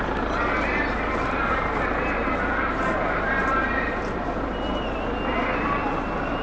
demonstrations, police chopper, with megaphone calling to people not to violate public order laws